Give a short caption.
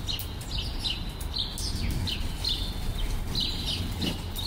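Sparrows chirping busily in short repeated chirps at a bird feeder, over a steady low rumble of city noise.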